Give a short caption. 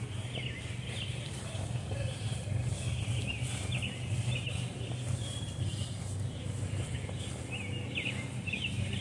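Small birds chirping in short, scattered calls over a faint, steady low rumble of outdoor background noise.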